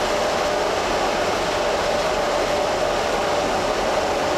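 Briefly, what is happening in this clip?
Docklands Light Railway train running.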